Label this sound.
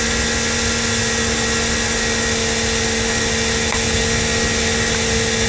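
electric hum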